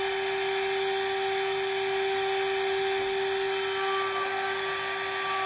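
High-speed electric machining spindle on a parallel-kinematic robot running with a steady high whine over a hiss. Near the end its pitch starts to fall.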